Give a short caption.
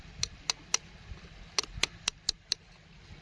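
A digging tool picking and scraping at gravelly ground around a buried stone: sharp clicks and taps of pebbles and grit, coming in irregular quick runs.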